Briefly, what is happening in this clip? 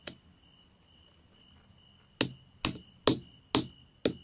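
Irregular sharp knocks and taps, some in quick runs of three or four, as a hand-held rock strikes and chips at crumbly wet dirt holding embedded stones. A faint steady high tone sits underneath.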